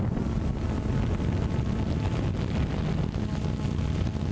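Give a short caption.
Quadcopter's electric motors and propellers buzzing steadily, heard close up with wind on the microphone.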